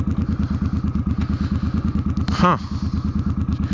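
Suzuki Boulevard M50's V-twin engine running at low revs through aftermarket Vance & Hines exhaust pipes, a steady, evenly pulsing low note.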